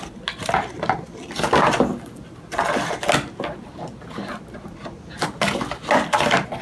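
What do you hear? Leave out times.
Cardboard and plastic toy packaging being handled and pulled apart to free a toy broom.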